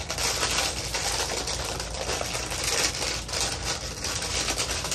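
Crinkling and crackling of a plastic chip bag being handled and pulled at by someone struggling to open it.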